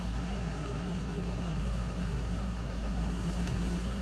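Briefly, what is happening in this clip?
Diesel engine of a Doosan wheeled excavator running steadily under load as the machine digs.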